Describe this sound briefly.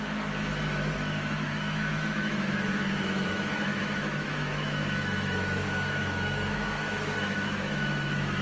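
1976 Hoover Junior U1012 upright vacuum cleaner running steadily while pushed back and forth over carpet: its motor and metal fan give a steady whine over a low hum.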